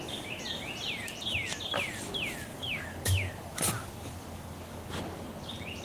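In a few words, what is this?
shovel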